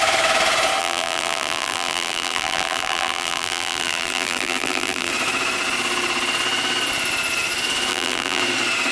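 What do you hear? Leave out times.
Cordless drill driving a 1¼-inch hole saw into the two-layer sheet-steel lid of an ammo can, cutting through the top layer: a steady motor whine over the grinding of the saw teeth in metal.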